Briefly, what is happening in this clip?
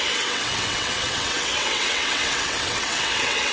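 Electric mixer running steadily at one speed, beating pound-cake batter.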